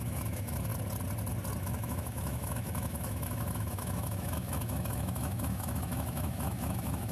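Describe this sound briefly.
Chevrolet S-10 drag truck's engine idling steadily and loudly on its first shakedown, each firing pulse coming through distinctly with no revving.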